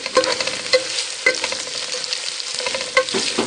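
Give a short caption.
Sliced onion sizzling in hot oil in a pot as it starts to fry toward translucent.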